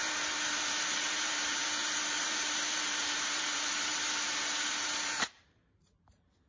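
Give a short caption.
Electric hand drill boring into the head of a rivet set in an aluminium angle, drilling the rivet out.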